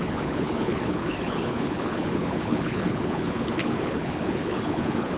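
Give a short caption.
Shallow rocky stream flowing with a steady rush of water, with faint small clicks scattered over it.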